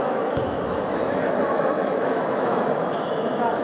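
A handball bouncing on a sports-hall floor, with a sharp thud about half a second in, over players' voices echoing through the hall.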